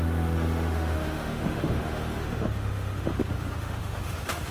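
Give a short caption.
Công nông farm truck's single-cylinder diesel engine running as the loaded truck drives along.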